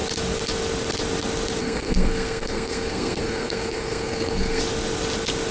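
Fingernails tapping on the beaded, jewelled barrel of a feather-topped novelty pen: light, sharp clicks at an uneven pace, sometimes in quick pairs.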